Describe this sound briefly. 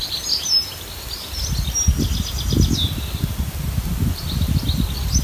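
Garden songbirds singing and chirping in short, busy phrases throughout.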